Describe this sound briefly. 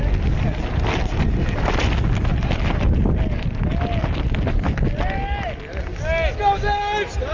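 Wind buffeting the microphone, a steady low rumble throughout, with indistinct voices of an outdoor crowd.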